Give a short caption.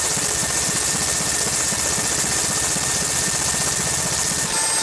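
Helicopter noise heard from the aircraft: a steady rotor and engine rush with a low beating.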